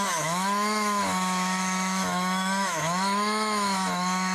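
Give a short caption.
Husqvarna 365 two-stroke chainsaw at full throttle, ripping lengthwise through a mahogany log.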